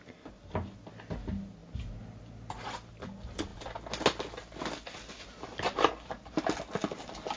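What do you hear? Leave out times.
Clear plastic being handled by hand.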